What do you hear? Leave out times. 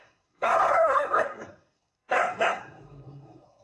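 A dog barking: one sharp bark.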